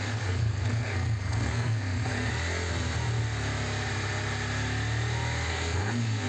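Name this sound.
motorcycle engine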